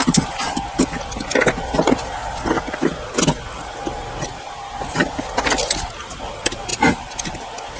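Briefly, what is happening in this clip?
Scattered light clicks and taps of desoldering work on a circuit board, with removed capacitors and tools set down on the bench, over a faint steady hum.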